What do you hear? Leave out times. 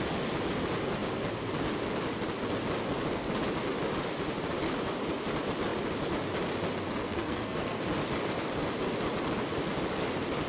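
Aerial fireworks display.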